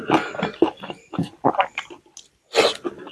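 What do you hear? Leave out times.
Close-up chewing and mouth sounds of a person eating rice by hand: irregular wet smacks and clicks with short pauses between mouthfuls.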